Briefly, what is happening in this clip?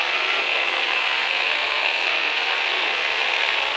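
Steady cabin noise of a single-engine Grumman light aircraft in level cruise: engine, propeller and airflow heard as an even, unchanging hiss.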